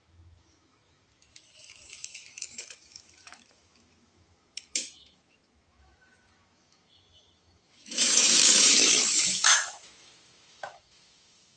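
Die-cast toy car running down a wooden slide into a tub of orange water: light clicks and rattles as the toy is handled, then a loud rush lasting under two seconds that ends in a sharp click.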